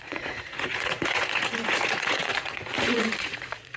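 Crinkling and rustling of a plastic bag of gummy hearts being handled and pulled from its heart-shaped gift package, with a sharp snap about three seconds in.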